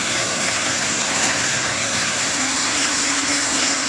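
Steady hiss of falling water, even and unbroken, with a faint high steady tone above it.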